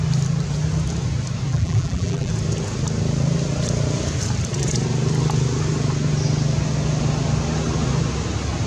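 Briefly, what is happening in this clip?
A steady low engine-like hum.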